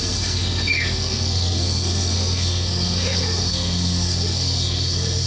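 Outdoor evening ambience: a steady high insect drone over a low steady hum, with a short high descending chirp about half a second in and a fainter one about three seconds in.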